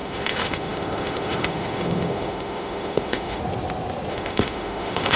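Scattered sharp clicks and taps of a knife and fingers working a cooked grouse on aluminium foil, with the loudest click and a short crinkle of foil near the end.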